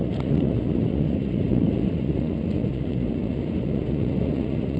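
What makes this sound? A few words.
wind noise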